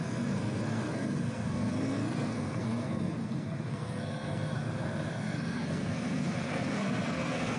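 Land Rover running under way off-road: a steady vehicle drone with faint whines that glide up and down in pitch, growing a little louder about six and a half seconds in.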